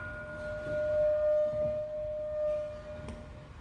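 A single steady high tone held through the sound system for about three seconds, then fading, over the low hum of a live venue.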